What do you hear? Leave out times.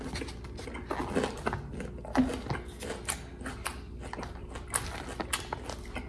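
A person chewing mouthfuls of crisp lettuce salad close to the microphone: irregular crunches and wet mouth clicks, with light taps of a fork picking at salad in a plastic bowl.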